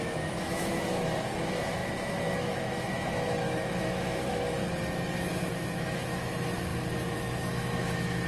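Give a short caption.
New Holland FR self-propelled forage harvester at work.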